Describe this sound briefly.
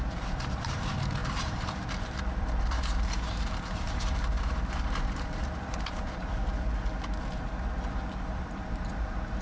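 Steady electric car noise: a low rumble under a constant hum of several fixed tones, with scattered light clicks.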